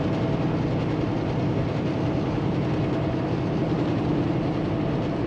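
A 2016 Kenworth T680 semi truck heard from inside the cab while cruising: its Paccar MX13 diesel engine running steadily at constant speed, with road and tyre noise.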